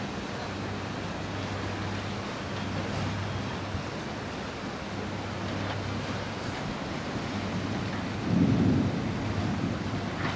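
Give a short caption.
Thunder rumbling from a thunderstorm over a steady wash of wind and surf noise.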